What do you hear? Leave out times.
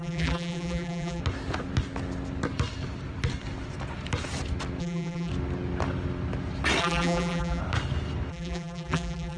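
Basketball thudding on the outdoor court and striking the backboard and rim as shots are thrown: a series of sharp single impacts at irregular intervals.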